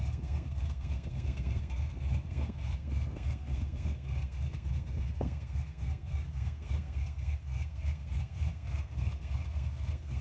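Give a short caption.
2010 Chevrolet Silverado's 5.3-litre V8, fitted with a Brian Tooley Stage 2 camshaft, Texas Speed headers and a tune, idling with an uneven, pulsing beat, the choppy idle typical of a big aftermarket cam.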